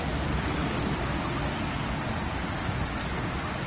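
Steady rain falling and dripping, with scattered light taps over a low rumble.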